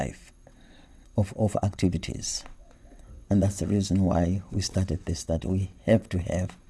Emerald Hill, Harare, Zimbabwe - Mavis Moyo Development Through Radio…
… Mavis takes us through her story as a rural woman entering broadcasting profession. Her passion for the development of rural women made her the driving force of the Development Through Radio project in the 1980s; and this is what she describes for us here…
Mavis Moyo, veteran broadcaster with ZBC Radio 4, founding member of Federation of African Media Women Zimbabwe (FAMWZ).
18 September, ~11:00